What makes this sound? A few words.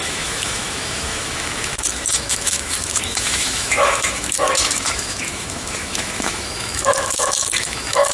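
pouring water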